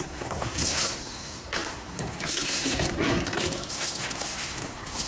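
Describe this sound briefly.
Keys jangling on a ring and a metal cluster mailbox being unlocked and handled, with irregular clicks, rattles and scrapes.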